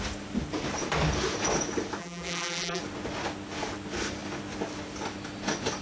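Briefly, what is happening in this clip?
Rustling and handling noises of clothes or belongings being moved about, with a few light knocks.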